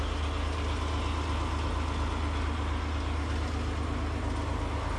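Diesel truck engine idling steadily, a loud, even low throb with a regular pulse.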